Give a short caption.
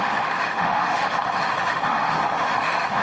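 Mercedes-AMG GT S's 4.0-litre twin-turbo V8 running in race mode with the sports exhaust open. Its note swells briefly a few times.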